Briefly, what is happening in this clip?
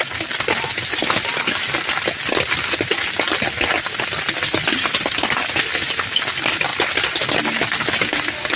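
Light drizzle falling on a nylon tent, heard from inside: a dense, irregular patter of sharp drop ticks over a steady hiss.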